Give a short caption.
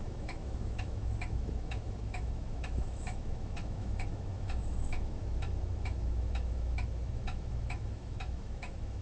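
A clock ticking steadily.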